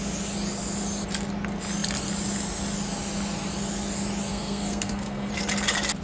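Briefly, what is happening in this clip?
Aerosol spray paint can hissing in several long bursts with short breaks between them, as the nozzle is pressed and released.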